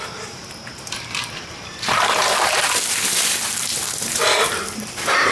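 A bucket of ice water dumped over a person's head, a loud splashing gush starting about one and a half seconds in and lasting about two seconds, followed by two shorter bursts near the end.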